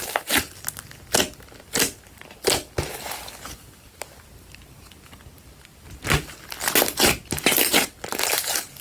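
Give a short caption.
Slime being kneaded, pressed and pulled by hand, crackling and popping as air pockets burst, with many sharp clicks in clusters separated by a few short quiet spells.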